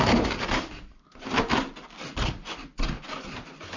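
Polystyrene foam rubbing against polystyrene as a hand presses and shifts foam filler strips in the hollows of an EPS shower-tray support. The sound comes in several irregular scratchy bursts.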